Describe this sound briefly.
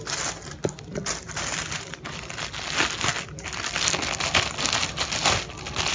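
Crinkling and crackling as a glossy purple slime is stretched, pulled and squeezed by hand, with many small clicks and pops that rise and fall.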